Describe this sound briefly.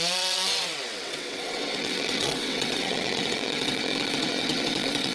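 Gas chainsaw cutting into a big log.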